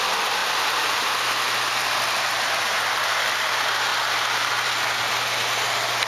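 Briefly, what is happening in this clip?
O-gauge electric model trains running on three-rail tinplate track: a steady whirring rumble of motors and wheels on the rails, with a low hum underneath.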